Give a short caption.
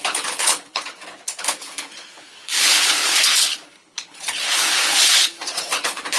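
Passap E6000 knitting machine knitting: the lock is pushed by hand back and forth across the front and rear needle beds.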